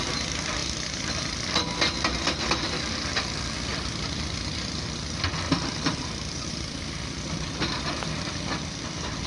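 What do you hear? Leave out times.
Crawler excavators working broken stone: diesel engines running under a steady noise, with irregular clanks and clatters of rock and steel throughout.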